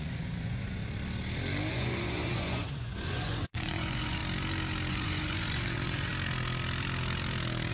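ATV engines revving hard under load as the tyres spin and churn through deep mud. The engine pitch rises and falls with the throttle, and a brief dropout about three and a half seconds in splices in a second machine running steadily.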